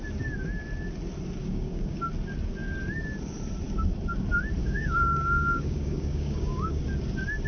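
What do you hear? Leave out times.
A person whistling a wandering tune in short phrases of gliding notes, over the steady low hum of the car's engine.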